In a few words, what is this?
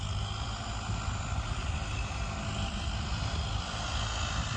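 tractor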